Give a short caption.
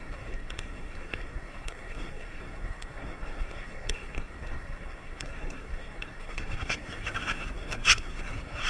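Fatbike riding over packed snow: the steady rumble of the wide tyres rolling, with a buffeting low rumble of wind on the microphone.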